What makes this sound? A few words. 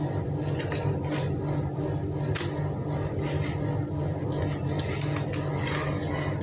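adhesive tape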